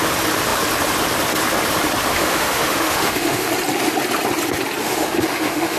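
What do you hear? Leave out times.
Small mountain stream trickling over and between boulders.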